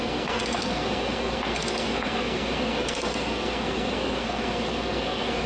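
Click-type torque wrench ratcheting in three short bursts of rapid clicks, about a second apart in the first half, while tightening a motorcycle's rear axle nut. A fan runs steadily underneath.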